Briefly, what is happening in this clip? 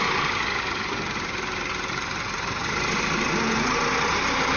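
Massey Ferguson 375 tractor's four-cylinder diesel engine running steadily as it pushes soil with a front blade.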